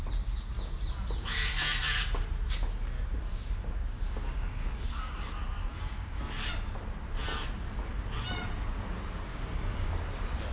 Düsseldorf, Hofgarten, Jan Wellem Passage
In der Passage, das Hereinrollen eines Radkuriers mit Walkie Talkie, Verkehr und Schritte
soundmap nrw: social ambiences/ listen to the people - in & outdoor nearfield recordings